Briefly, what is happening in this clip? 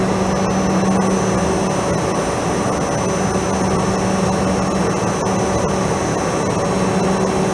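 A standing Class 458 electric multiple unit humming steadily at the platform, its onboard auxiliary equipment running with a steady low tone.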